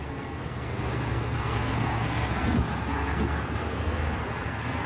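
Street traffic: a vehicle engine running with a steady low rumble under road noise, with a brief thump about three seconds in.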